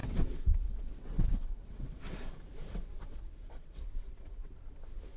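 Irregular rustling with a few soft thumps inside a car, the noise of things being handled or shifted about.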